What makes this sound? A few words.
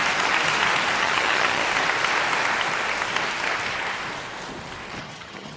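audience applause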